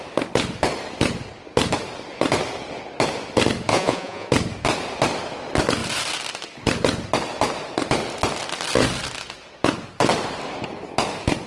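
Aerial fireworks bursting overhead in quick succession: a string of sharp bangs, two or three a second, each with a brief echoing tail, and a denser stretch of crackling noise about five seconds in.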